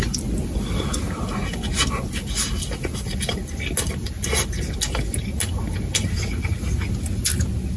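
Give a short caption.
A man chewing and eating long-grain rice with his fingers: scattered faint wet clicks from mouth and fingers over a low steady rumble.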